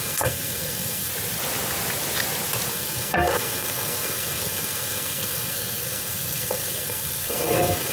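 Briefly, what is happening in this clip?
Hot oil sizzling steadily under a batch of fried quails while a metal ladle scoops them out of a large pan, knocking and clinking against the metal a few times.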